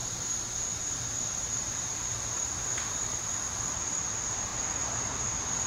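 Insects singing in a steady, unbroken high-pitched drone, one continuous tone that never pauses, over a faint low rumble.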